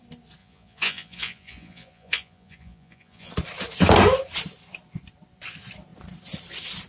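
Handling noise of a vacuum cleaner being taken apart: scattered sharp plastic clicks and knocks as the motor unit comes out of its housing, with a louder scraping rustle about halfway through.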